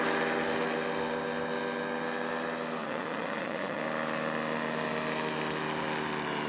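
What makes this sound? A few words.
paramotor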